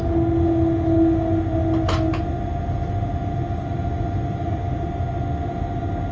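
Locomotive cab noise while running: a steady rumble with a constant hum. A pitched humming tone fades out about two seconds in, at the same moment as a sharp click.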